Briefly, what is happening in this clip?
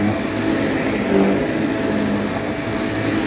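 Shark upright vacuum cleaner running steadily while being pushed over a low-pile rug, its motor hum and a constant whine holding level with slight swells as it moves.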